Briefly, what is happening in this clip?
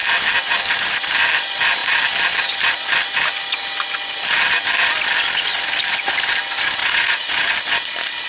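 Hand hacksaw sawing through a milled aluminium block clamped in a bench vise: repeated back-and-forth rasping strokes of the blade on metal.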